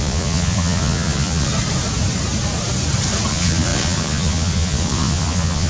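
Steady low rumbling background noise with a faint click about three and a half seconds in.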